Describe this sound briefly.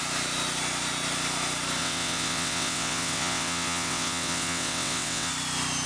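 Electric angle grinder with a wire cup brush running steadily against the hardened steel face of a blacksmith's anvil, scouring off slag left from quenching.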